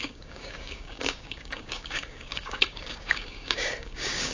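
Close-up chewing of breaded chicken fries and a bacon cheeseburger: irregular wet mouth clicks and small crunches.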